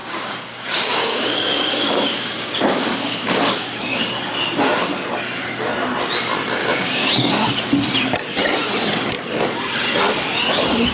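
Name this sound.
RC monster truck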